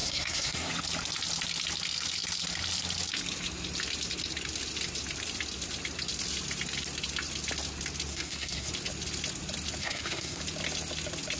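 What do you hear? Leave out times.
Water running from an outdoor standpipe tap and splashing as raw chicken pieces are rinsed by hand in a metal pot.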